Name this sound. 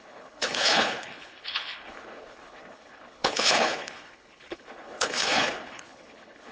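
rifle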